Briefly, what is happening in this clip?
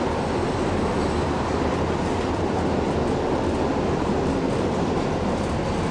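Tram running along the track: a steady low rumble of its motors and wheels on the rails.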